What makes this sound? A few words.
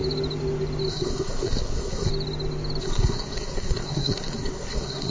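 cricket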